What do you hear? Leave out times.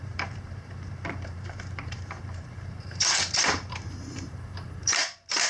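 DeWalt cordless impact gun hammering in short trigger bursts on a tight camshaft sprocket bolt.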